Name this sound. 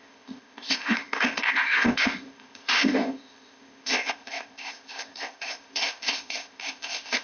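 toothbrush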